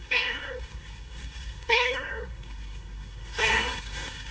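Domestic cat meowing three times: short meows about a second and a half apart, the last one briefer.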